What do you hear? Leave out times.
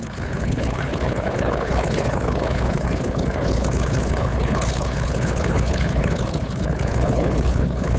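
North American SNJ's nine-cylinder Pratt & Whitney R-1340 radial engine and propeller running at low power as the plane taxis, a steady low drone.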